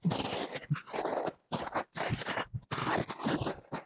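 Plastic courier mailer bags crinkling and rustling as the parcels are handled and piled together, in four short separate bursts.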